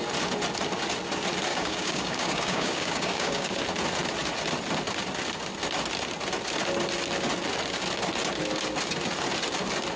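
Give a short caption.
Rain falling on a car, heard from inside: a steady hiss thick with small drop hits.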